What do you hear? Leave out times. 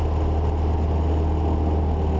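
Cessna 172's four-cylinder piston engine and propeller running steadily, a loud even drone heard from inside the cabin.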